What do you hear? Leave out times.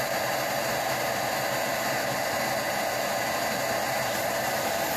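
DataVac electric duster blowing a steady stream of hot air, a continuous rush with a steady motor whine. The air is blasting onto sticky vaporizer residue, and it lets up briefly a few times.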